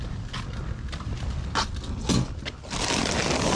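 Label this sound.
footsteps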